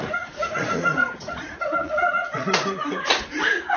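Excited voices and laughter during a hug, with two sharp slaps near the end from hands patting a back.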